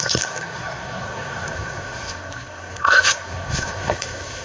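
Slime squeezed between the hands, its trapped air bubbles popping: a few short sharp pops and squishes, the loudest about three seconds in.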